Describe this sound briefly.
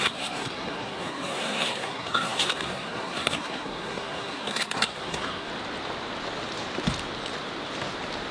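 Hands working over freshly dug ginger rhizomes, pulling off roots and soil: scattered crackling and rustling over a steady background hiss.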